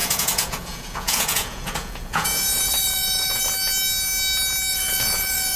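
Kerosene heater being lit: rapid ratcheting clicks, then a steady pitched buzz for about four seconds that starts and stops abruptly.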